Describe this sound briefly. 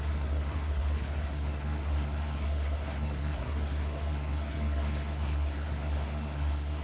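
Steady low drone of idling diesel trains in a large railway station hall, with a few faint steady tones above the hum.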